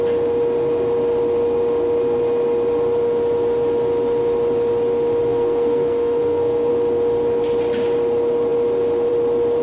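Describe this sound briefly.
Hydraulic wood-copying lathe and its dust extraction running steadily with no cut under way, a constant drone with a high hum.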